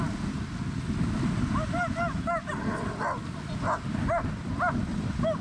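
A dog giving a string of about ten short, high yips, most of them from about one and a half seconds in, over steady wind and lapping waves.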